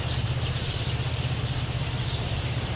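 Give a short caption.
Many small birds hidden in a tree chirping densely and without pause.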